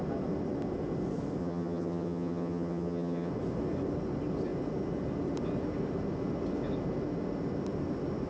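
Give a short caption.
Steady low noise of an airplane in flight heard from inside the cabin, engines and rushing air blended into one even roar, with a faint steady high tone above it.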